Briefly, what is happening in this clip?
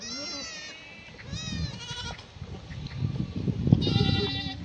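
A herd of black goats bleating: many overlapping, wavering calls one after another.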